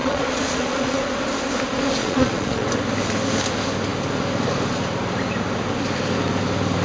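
A swarm of Japanese honeybees in flight, a steady, dense buzzing of many bees together. The swarm cluster is breaking up and the bees are taking to the air to head for a new nest site.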